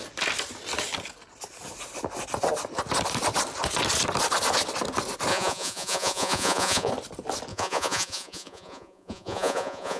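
Pen scratching on paper while an autograph is written, with the paper and hand rubbing close to the microphone. The scratching comes in quick, irregular strokes and is loudest in the middle.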